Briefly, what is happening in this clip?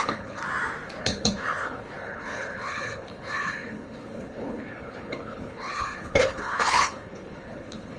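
Steel ladle knocking and scraping against a ceramic bowl as curry is spooned in, with a few sharp louder clinks scattered through. Repeated short bird calls go on in the background.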